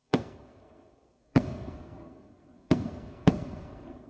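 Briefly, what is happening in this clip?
Aerial fireworks bursting.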